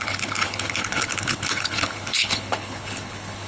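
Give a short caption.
Irregular small clicks and scrapes of a screwdriver tip and fingers against the hard plastic of a Dyson V10 cyclone assembly as it is taken apart.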